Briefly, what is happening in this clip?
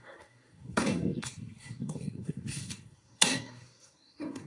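A butcher's cleaver chopping goat meat.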